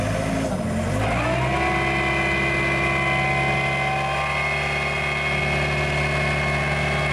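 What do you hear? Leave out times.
Volvo EW55 wheeled excavator's diesel engine and hydraulics running under load.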